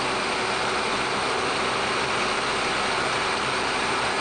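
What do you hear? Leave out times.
Flood-control drainage pumps at a pumping station running, a steady loud mechanical drone with a faint hum.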